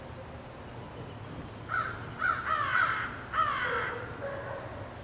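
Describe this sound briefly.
Crows cawing: a single caw, a few scattered calls.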